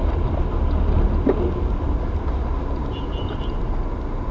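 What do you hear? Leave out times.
Steady engine and road noise inside a moving car, picked up by a dashboard camera.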